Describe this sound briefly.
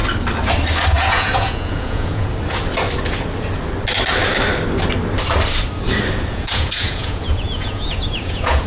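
Scattered light clicks and ticks of hand work on a car stereo: a screwdriver turning screws out of the factory radio's metal chassis and side brackets, and the plastic bezel and metal parts being handled.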